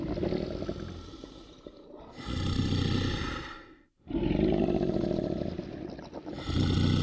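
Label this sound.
animals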